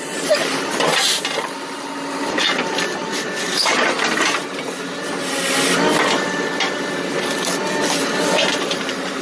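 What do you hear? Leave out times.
Backhoe engine running under hydraulic load while its bucket crushes 5-gallon metal cans, with repeated sharp metallic crunches and clanks as the cans fold flat.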